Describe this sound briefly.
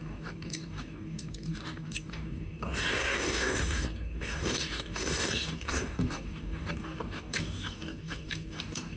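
A person chewing and crunching grilled meat close to the microphone.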